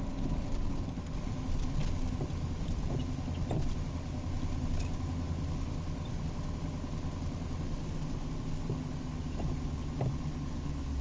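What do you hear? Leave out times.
Car heard from inside the cabin while driving on a snow-covered road: a steady low engine and road rumble, with a few short knocks from bumps.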